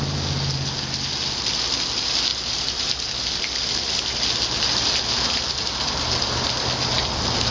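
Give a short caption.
Small waterfall splashing steadily into a stone pool.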